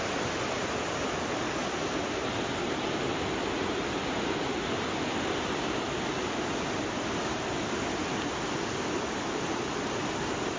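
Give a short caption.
Fast mountain river rushing in whitewater over rocks, a steady, unbroken rush of water.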